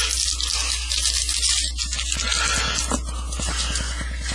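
Trading cards and a crinkly pack wrapper being handled: dense crackly rustling for about two seconds, then sparser handling with a single click.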